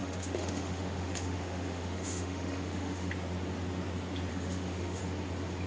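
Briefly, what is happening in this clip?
A steady low electrical hum over background hiss.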